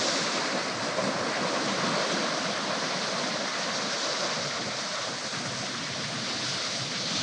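Ocean surf breaking and washing up a sandy beach, a steady rush of waves that eases slightly, with some wind buffeting the microphone.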